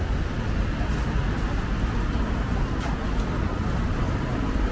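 Steady city street ambience dominated by a low traffic rumble, with a few faint ticks.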